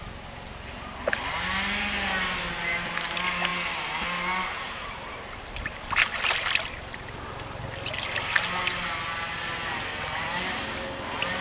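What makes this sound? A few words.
motorboat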